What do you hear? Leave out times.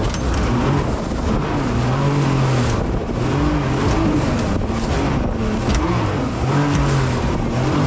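Mini jet boat's engine and jet drive running hard through whitewater rapids, the engine note rising and falling as the throttle is worked, over the rush of water and spray hitting the hull.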